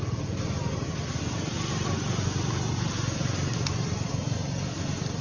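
Steady low rumbling background noise, even throughout, with a single faint click about four seconds in.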